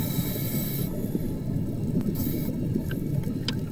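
Underwater rumble of moving water, heard through a submerged camera, with a high hiss for about the first second and again briefly past the middle, and a couple of faint ticks near the end.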